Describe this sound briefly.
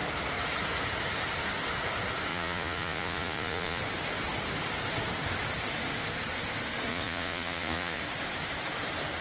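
Lionel O-27 toy train with Alco diesel locomotives running on its track.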